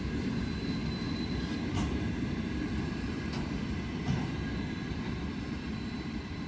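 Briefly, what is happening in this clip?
Grain train hopper wagons rolling past on steel rails: a heavy steady rumble of wheels on track.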